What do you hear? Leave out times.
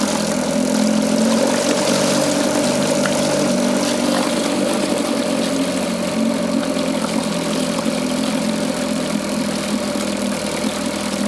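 Small two-stroke outboard motor running on a test run with its propeller in a tub of water.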